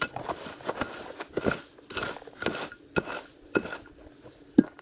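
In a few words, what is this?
tool strikes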